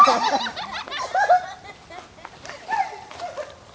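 Laughter after a fright, loudest in the first second and trailing off, with another short laugh about three seconds in.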